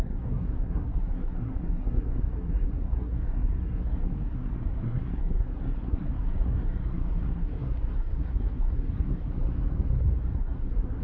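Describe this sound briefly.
Car driving steadily along city streets: a continuous low rumble of road and engine noise.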